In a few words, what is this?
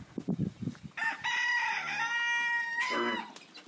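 rooster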